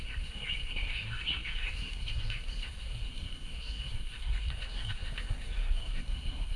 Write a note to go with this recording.
Under the tree, Bird calls, Insect sounds